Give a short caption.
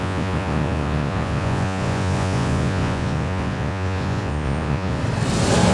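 Low rumble of a freight train's autorack cars rolling away along street-running track.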